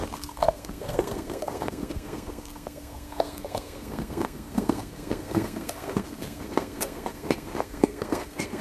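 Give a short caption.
Close-miked chewing and biting of a chocolate-glazed curd snack (glazed syrok): wet mouth sounds and many small clicks.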